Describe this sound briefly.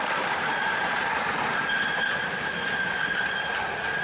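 One-third-scale steam train's passenger cars rolling through a curve, heard from aboard: a steady high wheel squeal over running noise and rapid clicking of the wheels on the track.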